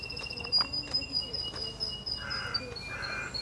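Outdoor bird and insect ambience: a steady, finely pulsing high trill, joined in the second half by a run of short harsh calls about half a second apart. A sharp click sounds about half a second in.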